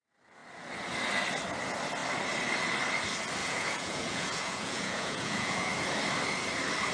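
Steady roar of a 2-million-BTU-per-hour propane flame-weeding torch burning at full output, a loud even rush with a thin steady whistle in it; it fades in about half a second in.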